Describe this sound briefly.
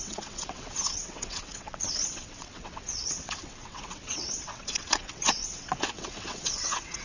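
Eating by hand from a dried palm-leaf sheath: fingers mixing rice and curry against the leaf and chewing, giving scattered clicks and small smacks.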